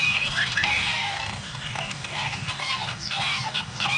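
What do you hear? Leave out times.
Small birds chirping.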